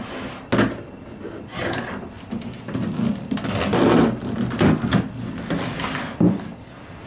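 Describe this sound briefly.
Plastic parts of a Revair hair dryer being handled and set down on a wooden desk: irregular knocks and clatter, with rubbing and rustling of its fabric cover and corrugated hose.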